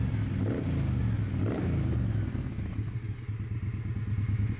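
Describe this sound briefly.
Moto Guzzi Griso 8V's transverse V-twin engine idling steadily.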